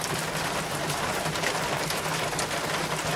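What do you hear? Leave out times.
Steady rain falling, with water running down a metal rain chain.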